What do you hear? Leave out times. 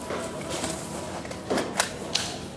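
Rifle shots on an open range.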